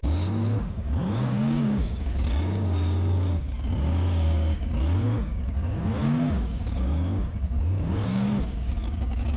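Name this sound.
truck engine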